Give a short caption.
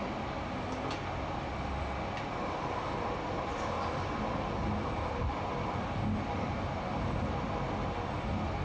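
Syil X5 CNC milling machine running with a steady low mechanical hum and rumble.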